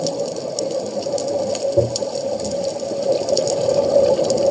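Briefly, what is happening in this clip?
Underwater ambience recorded by a camera in a dive housing.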